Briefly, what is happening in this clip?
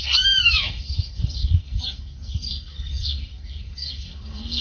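Birds chirping all through.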